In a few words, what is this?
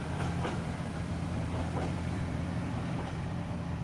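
diesel train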